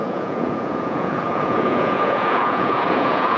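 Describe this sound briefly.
Four Blue Angels F/A-18 Hornet jets flying low overhead in formation.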